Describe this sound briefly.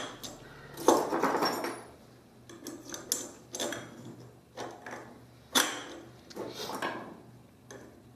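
Thin metal grill rods clinking and scraping against metal tubes as they are slid one after another through the holes of a home-made portable grill frame: irregular light metallic clicks and taps.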